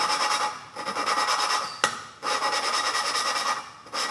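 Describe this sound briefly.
Valve lapping: a valve is spun back and forth on its seat in a Chrysler 440 cast-iron cylinder head, with valve grinding compound between them, giving a gritty rasping.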